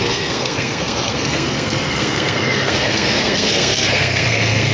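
Wet-street traffic ambience: a steady wash of noise, with a motor vehicle's engine and its tyres hissing on the wet road swelling up about three and a half seconds in.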